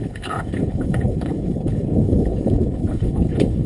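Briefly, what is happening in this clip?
Wind rumbling on the microphone, swelling and easing, with many small clicks and knocks from handling the fishing rod and reel.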